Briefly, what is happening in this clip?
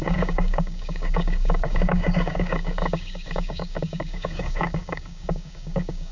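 Jackson Kayak Coosa HD being paddled: the paddle blades dip and splash.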